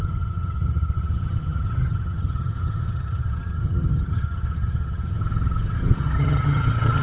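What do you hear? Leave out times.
ATV engine running at low trail speed, heard from a camera on its own handlebars.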